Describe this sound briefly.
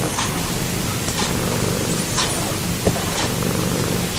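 A domestic cat purring steadily, a low continuous rumble.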